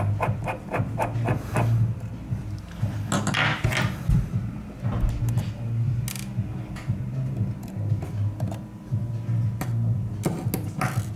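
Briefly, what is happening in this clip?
Small clicks, taps and scrapes of fingers and a metal pick working on a smartphone's metal body while it is taken apart.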